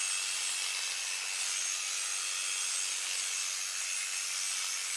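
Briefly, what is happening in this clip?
Handheld electric sheep-shearing clipper running with a steady high-pitched whine, its comb and cutter shearing through a sheep's fleece.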